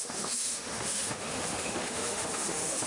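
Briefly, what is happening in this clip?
Narrow-gauge train of small steam locomotives and wagons approaching and passing close by. The rumble grows from faint.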